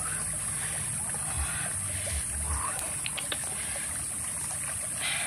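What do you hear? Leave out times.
Wood fire under grilling fish crackling softly, with a few sharp pops.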